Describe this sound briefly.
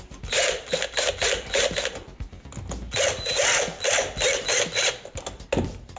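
Cordless drill-driver driving the screws that fix a light switch's metal mounting frame into the wall box.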